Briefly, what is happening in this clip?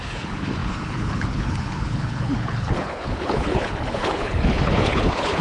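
River water rushing and splashing around a kayak as it runs down a riffle, with wind buffeting the microphone.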